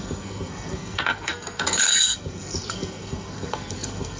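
Silicone spatula stirring chopped onion into grated paneer in a plastic bowl, with a few light knocks and clinks of kitchenware, most at about one and two seconds in.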